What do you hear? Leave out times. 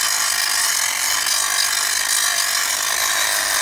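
A large DeWalt angle grinder grinding a steel pipeline joint, a steady high whine over a gritty grinding noise.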